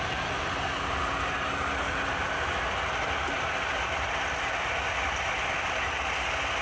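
Heavy truck's diesel engine idling steadily, a constant low rumble.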